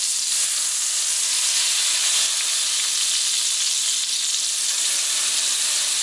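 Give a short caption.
Lemon juice sizzling steadily as it is squeezed into a hot stainless steel skillet of pan drippings, deglazing the pan.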